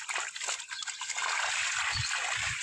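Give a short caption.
Hands slapping and splashing in ankle-deep water over grass, grabbing at fish.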